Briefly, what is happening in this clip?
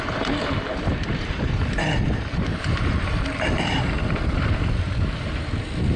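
Wind rushing over the microphone of a mountain bike's ride camera on a dirt trail, over steady rolling tyre and drivetrain noise.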